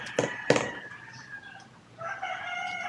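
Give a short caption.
A rooster crowing in long held calls, with a few sharp clicks and taps over the first call.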